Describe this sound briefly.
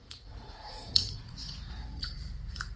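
Close-up chewing of crispy fried pork rind (chicharon): wet chewing broken by scattered short crunchy crackles, over a low steady hum.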